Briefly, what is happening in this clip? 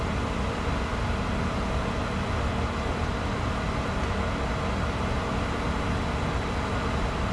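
Steady in-flight cockpit noise of a Bombardier Challenger 605 business jet climbing after take-off: a dense, even rumble of airflow and engines.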